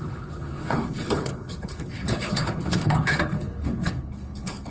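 A gloved hand fishes a snapped washer drive belt out from the bottom of the washer cabinet. Scattered rustles, scrapes and light knocks of rubber and glove against the machine's parts, loudest about three seconds in.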